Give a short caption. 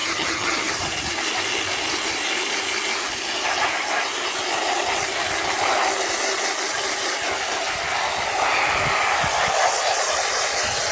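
Garden hose spray nozzle spraying cold water onto greasy wool locks in a plastic colander: a steady hiss of water, rinsing the grease out of the fleece.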